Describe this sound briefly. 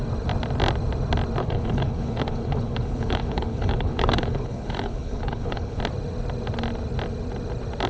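Car driving over a rough, broken gravel road, heard from inside the cabin: a steady low rumble of tyres and engine with frequent sharp knocks and rattles from the uneven surface.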